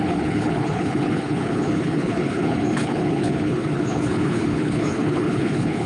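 Steady drone of the trailer kitchen's air handler and fans running, with a sharp clink of kitchen utensils about two and a half seconds in.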